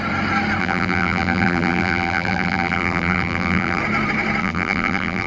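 A homemade remote-control buggy's small DC gear motors running, a steady motor whine that wavers in pitch.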